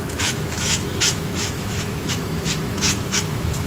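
A piece of cardboard scraped across paper, spreading thick paint in short repeated strokes, about two to three a second. Faint.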